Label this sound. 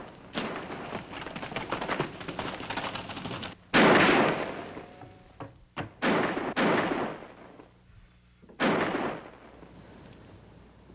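gunshot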